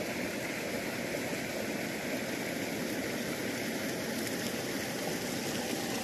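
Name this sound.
rushing water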